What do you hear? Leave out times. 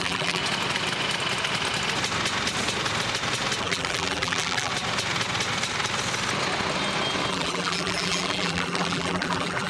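Many scooter engines running at once, a steady, dense engine noise.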